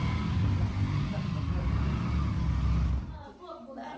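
Motorcycle engine running with a loud low rumble, dying away about three seconds in.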